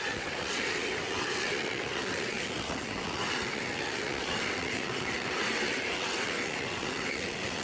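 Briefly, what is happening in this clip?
Electric freight train passing close by.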